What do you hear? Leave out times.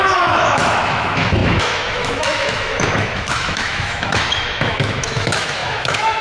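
Ball hockey in a gymnasium: repeated sharp clacks of hockey sticks striking the ball and the hardwood floor, with players shouting, echoing in the large hall.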